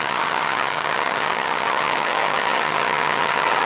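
Airbus A320's CFM56 jet engines running at taxi thrust: a steady rushing noise with a whine in it, growing a little louder near the end.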